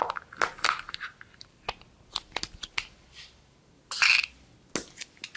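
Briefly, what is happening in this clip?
Slime being squished, stretched and poked by hand: sticky clicks and crackles in irregular bursts, with pauses between them.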